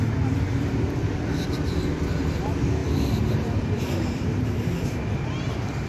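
Steady low background rumble, with faint distant voices.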